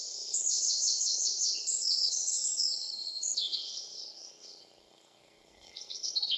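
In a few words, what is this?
bird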